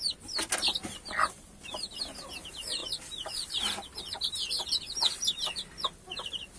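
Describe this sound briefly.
Week-old chicks peeping without pause, a fast run of short high chirps that each slide downward, with their mother hen giving a few low clucks.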